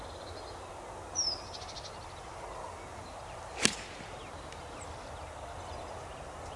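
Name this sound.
golf shot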